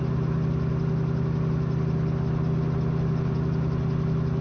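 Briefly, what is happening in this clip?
Magni Gyro M16 gyrocopter's pusher-propeller engine running steadily in flight, heard from the open cockpit as a loud, even drone with no change in pitch.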